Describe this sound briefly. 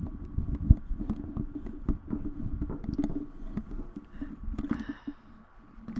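Things being moved around on a desk: knocks and thumps.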